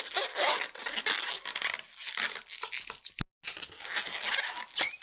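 Latex 260Q modelling balloon squeaking and rubbing as it is twisted and stretched by hand, with a single sharp click about three seconds in.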